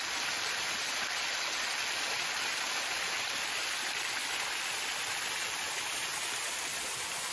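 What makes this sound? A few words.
waterfall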